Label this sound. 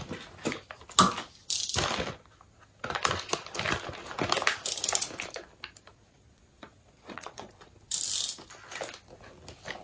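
paper bag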